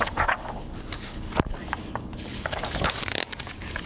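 Pages of a hardcover picture book being opened and turned by hand: a run of irregular paper rustles and soft taps.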